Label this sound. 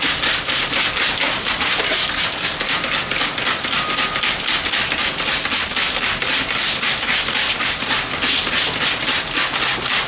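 spray bottle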